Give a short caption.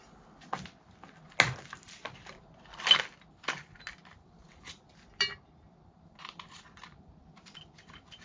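Scattered metal clinks of tools and small parts being handled.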